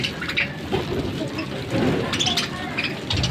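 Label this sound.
budgerigar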